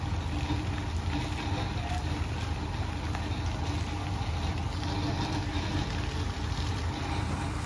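Vishal 435 combine harvester's diesel engine running steadily at low speed.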